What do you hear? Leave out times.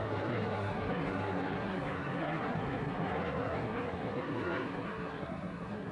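Large military transport aircraft passing overhead.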